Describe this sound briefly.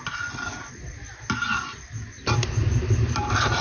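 A metal spoon stirring and scraping in a large aluminium basin of jam.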